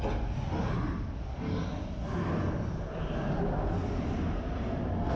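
Matterhorn Bobsleds coaster car running on its tubular steel track, a loud continuous rumble and rattle from the front seat of a ride that is very rough.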